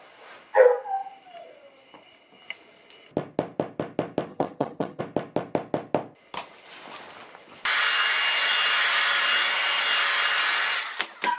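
Leather rubbed with a short squeak, then a small mallet tapping rapidly on a leather strap, about seven taps a second for three seconds. Near the end, a steady loud rushing noise runs for about three seconds and cuts off abruptly.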